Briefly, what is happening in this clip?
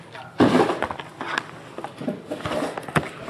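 Shrink-wrap plastic being torn off a trading card box and crinkling in the hands, with sharp knocks of the cardboard box being handled.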